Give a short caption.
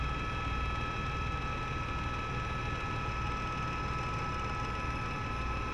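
Helicopter in flight heard from inside the cabin: a steady low rotor rumble under a constant high turbine whine.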